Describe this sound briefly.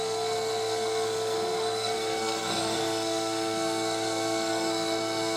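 CNC mill's brushless DC spindle motor running and an end mill cutting 6061 aluminium under coolant: a steady whine with cutting noise.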